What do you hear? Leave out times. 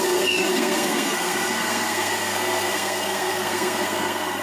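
Wood lathe running, with a hand-held turning tool cutting grooves into a spinning wooden spindle.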